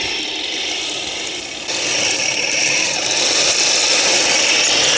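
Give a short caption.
1/16-scale Taigen Panther PRO RC tank driving over rough forest floor: its electric drive motors and metal gearboxes whirring, and its metal tracks squealing and rattling.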